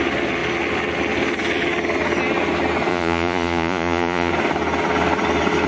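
Sikorsky UH-60L Black Hawk twin-turbine helicopter in flight on approach, its four-blade main rotor beating in a steady pulse over an even hum, growing a little louder toward the end.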